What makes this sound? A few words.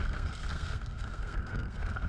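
wind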